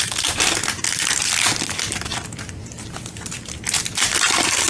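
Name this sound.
foil wrapper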